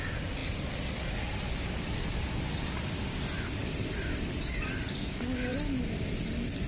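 Birds calling now and then over a steady background hiss, with a brief low wavering call about five and a half seconds in.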